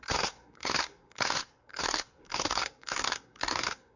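Crosman DPMS SBR CO2 BB rifle firing on full auto in short bursts: about eight quick rattling bursts, a little over half a second apart.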